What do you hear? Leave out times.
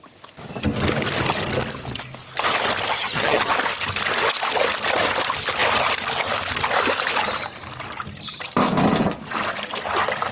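Water splashing, sloshing and trickling as bottle gourds are washed by hand in a large metal tub of water and lifted out to drain, with a few separate sharp splashes in between.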